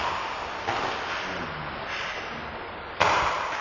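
A few sudden noisy thumps, each fading out over about half a second, the loudest about three seconds in: bare feet and heavy cotton practice uniforms of two jujutsu practitioners closing in for a grab on the dojo mat.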